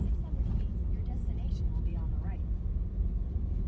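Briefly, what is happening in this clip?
Car cabin noise while driving on an unpaved, snowy mountain road.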